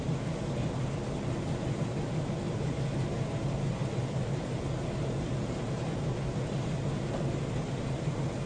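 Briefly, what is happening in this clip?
Steady low drone of running machinery, unchanging in pitch and level.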